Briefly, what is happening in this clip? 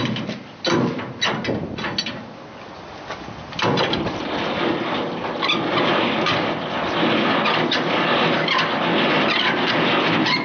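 Metal clanks as truck air-line couplings are handled.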